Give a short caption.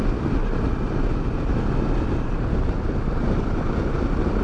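Steady wind rush and road noise from a Kawasaki Versys 650 ridden at highway speed, with the parallel-twin engine under the wind.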